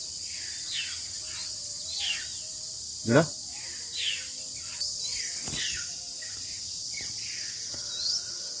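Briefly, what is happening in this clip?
Outdoor hillside scrub ambience.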